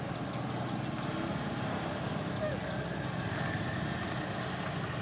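Steady outdoor background noise: a low, even rumble with faint, short high chirps recurring throughout.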